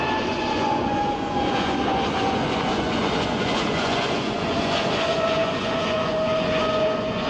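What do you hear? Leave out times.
Boeing 777-300ER's twin GE90 turbofans at takeoff thrust in the climb-out: a loud, steady jet roar with a whining tone that slowly falls in pitch as the aircraft passes and climbs away.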